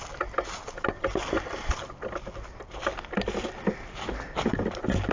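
Footsteps through dry brush, grass and fallen leaves: irregular crunches and twig snaps.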